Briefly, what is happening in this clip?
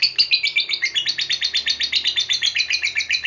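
Lovebird giving a long, rapid, high-pitched chattering trill (the 'ngekek panjang' call). It runs almost without a break.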